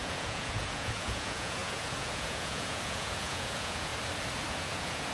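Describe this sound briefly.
Waterfall and cascading stream rushing through a rocky gorge: a steady rush of white water.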